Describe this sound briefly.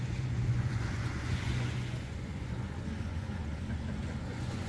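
Outboard boat motors running at low speed, a steady low hum, over wind and choppy water lapping.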